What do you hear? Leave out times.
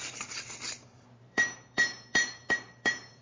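Hand hammer striking hot steel on an anvil.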